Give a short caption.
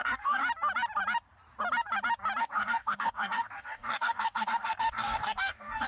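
Large flock of snow geese calling: a dense chorus of many overlapping honks.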